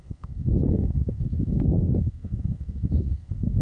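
Low, irregular rumbling noise on the camera's microphone, with a couple of faint clicks near the start and about two seconds in.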